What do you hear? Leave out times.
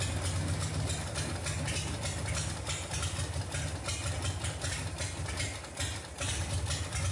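1980 Harley-Davidson FXEF Shovelhead's V-twin engine idling while the bike stands still.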